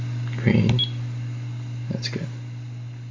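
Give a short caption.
SkyRC T6755 charger's touchscreen key beeps as its buttons are tapped.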